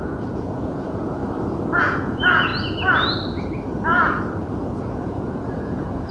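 A crow cawing, four caws in quick succession about one and a half seconds in and another at the very end, over a steady outdoor hiss.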